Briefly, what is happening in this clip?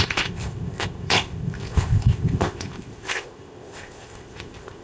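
Hands kneading, folding and poking a large batch of thick slime, giving sharp wet clicks and pops as trapped air bursts out.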